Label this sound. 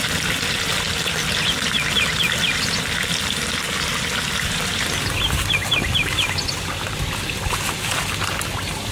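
frying fish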